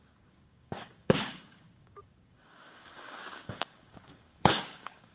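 Two shotgun shots from a neighbouring sport-trap clay layout, the first about one and a half seconds in and the second about three seconds later, each with a short fading tail. A few fainter clicks and knocks sit around them.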